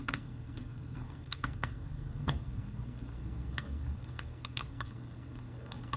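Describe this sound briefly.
Irregular sharp little clicks and taps of a small crosshead screwdriver on the screws and metal chassis of a cassette transport, as the reel base's screws are undone.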